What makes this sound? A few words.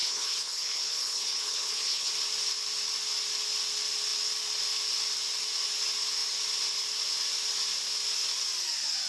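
miter saw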